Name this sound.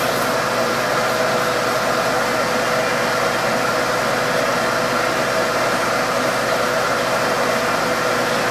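hum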